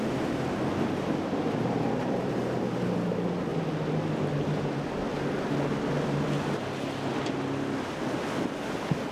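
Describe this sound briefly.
Boat motors droning and shifting in pitch over the steady wash of breaking waves at an inlet, with wind buffeting the microphone.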